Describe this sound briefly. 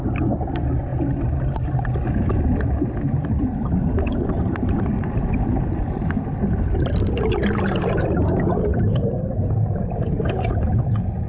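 Underwater ambience.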